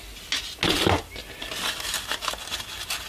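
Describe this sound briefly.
Scissors snipping through a paper pattern sheet.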